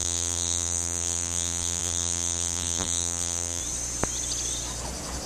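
Insect chorus: a steady high buzz of crickets, with a run of short repeated chirps over it and two faint clicks in the second half.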